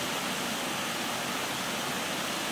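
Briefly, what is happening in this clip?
Waterfall cascading over stepped rock ledges: a steady, even rush of falling and splashing water.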